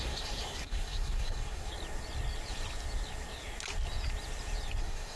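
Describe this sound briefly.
A continuous stream of small birds chirping and singing in open meadow.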